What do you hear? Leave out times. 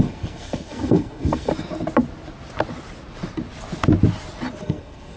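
Wooden rolling pin working thin dough on a wooden board: a low rolling rumble broken by many irregular wooden knocks and taps as the pin is pressed, lifted and set down.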